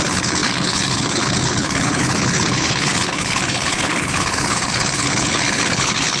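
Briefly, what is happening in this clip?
Bass boat under way at a steady speed: its outboard engine running constantly beneath wind and water rushing past, with no change in pace.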